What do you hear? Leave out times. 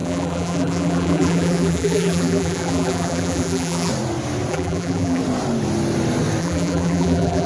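Several street stock race cars running flat out on a dirt oval, their engine notes rising and falling as the pack passes close by and accelerates out of the turn.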